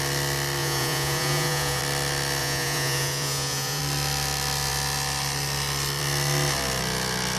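Washing-machine pump motor running with a steady electric hum. About six and a half seconds in, the hum jumps abruptly to a higher pitch.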